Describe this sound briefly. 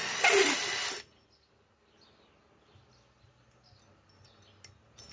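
SKIL mid-torque cordless impact wrench hammering as it backs a long lag screw out of hardwood.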